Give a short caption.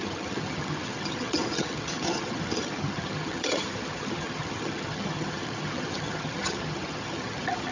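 Sharp clicks and knocks of metal camping gear being handled and set down on an aluminium folding table: a gas canister with its camp stove and a steel thermos.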